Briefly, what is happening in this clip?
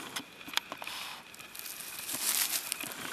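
Dry leaf litter crunching and rustling under footsteps.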